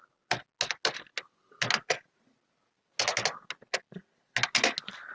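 Computer keyboard typing: short runs of keystrokes with a pause of about a second midway.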